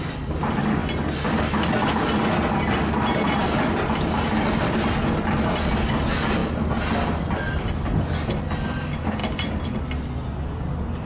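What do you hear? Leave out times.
Komatsu tracked excavator's diesel engine running under load while clearing scrub, with frequent metal clanks and short squeals.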